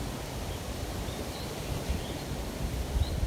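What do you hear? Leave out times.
Outdoor woodland ambience: small birds give short high chirps now and then over a steady background hiss.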